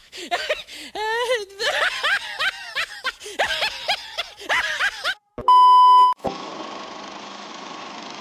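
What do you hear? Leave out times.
Choppy voice-like growls and clicks.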